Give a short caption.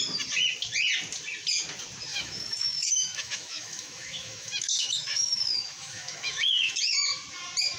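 Caged zebra finches calling.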